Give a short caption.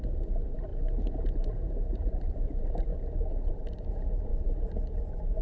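Muffled underwater rumble as picked up by a submerged camera, steady and low, with faint scattered clicks throughout.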